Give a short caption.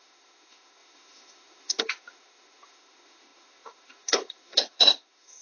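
Close-miked eating sounds.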